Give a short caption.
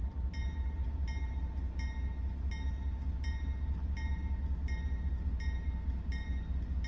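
CSX freight train's diesel locomotives approaching, their low engine rumble growing steadily louder.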